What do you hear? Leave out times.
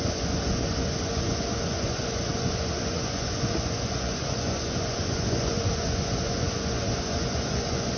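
Steady background hum and hiss with a faint constant tone running through it, like a running fan or air-conditioning unit.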